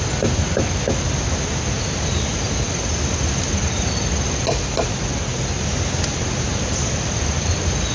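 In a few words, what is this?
wood strikes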